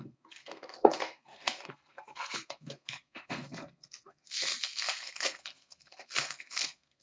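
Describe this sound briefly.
A cardboard trading-card box and its foil pack being torn open by hand, with crinkling wrapper and rustling packaging in irregular bursts.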